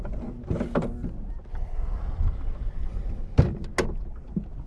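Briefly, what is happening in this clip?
Low wind rumble on the microphone, with a few sharp knocks, two of them close together late on.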